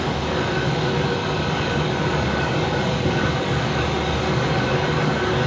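Steady jet engine and airflow noise heard inside the cabin of a Super Air Jet Airbus A320, an even roar with faint steady tones over it. It swells slightly near the end.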